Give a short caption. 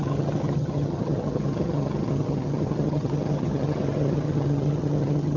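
Class 206 'Tadpole' diesel-electric multiple unit's diesel engine running steadily as the train pulls away from the platform: a low, even rumble.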